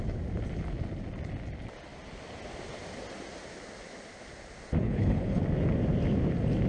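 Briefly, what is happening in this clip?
Wind buffeting and rushing over an action camera's microphone while riding a mountain bike, with the rolling noise of the bike; the noise stops and starts abruptly several times at cuts between clips.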